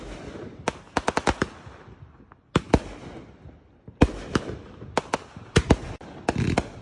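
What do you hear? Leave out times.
Fireworks going off in rapid volleys of sharp bangs with crackling after them.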